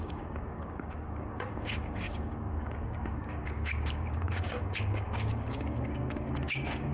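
Tennis rally on a hard court: sharp racket strikes and ball bounces a second or two apart, the loudest near the end, with shoes scuffing on the court between them. A low steady hum runs underneath.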